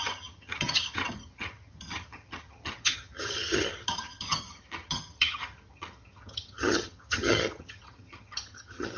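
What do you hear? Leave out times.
Metal chopsticks clinking and scraping in a metal bowl of ramyeon, in short irregular bursts, with chewing between.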